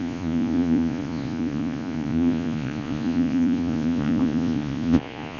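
Hot oil sizzling in a kadai as fried urad dal vadas are lifted out on a wire mesh skimmer, over a steady low hum. The sound stops abruptly about four and a half seconds in.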